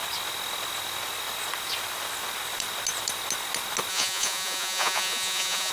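A tent stake being hammered into the ground: about eight sharp, evenly spaced strikes, roughly four a second, each with a ringing edge. A steady high insect drone runs underneath.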